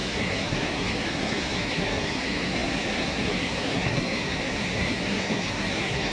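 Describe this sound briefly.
Cold lahar mudflow from Mount Semeru rushing down a river channel: a steady, heavy rushing noise of muddy water and sediment.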